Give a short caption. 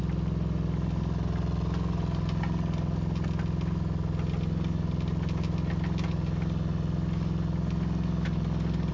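Daewoo Solar 010 mini excavator's small Yanmar diesel engine running steadily while the machine tracks along, with scattered light clicks and rattles.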